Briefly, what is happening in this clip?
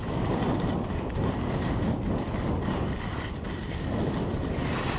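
Wind buffeting the action camera's microphone during a fast ski run downhill, a steady loud rushing mixed with the scrape of skis on packed snow.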